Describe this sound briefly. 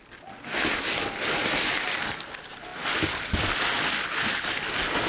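Loud, steady rustling and rubbing right against the microphone, as when the recording phone is handled or covered.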